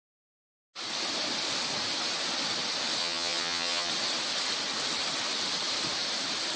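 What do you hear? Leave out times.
River rapids rushing over rocks.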